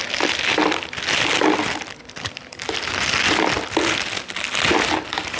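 Thin clear plastic packaging crinkling in several spells as it is pulled off a plastic cold-cuts storage container, with a few sharp crackles.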